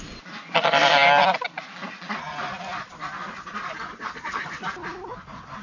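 A domestic goose honks once loudly about a second in, followed by quieter bird calls.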